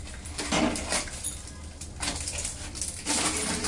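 Dry, charred leaves crinkling and crackling as they are pressed and peeled back by hand, with some clinking of steel dishes and utensils.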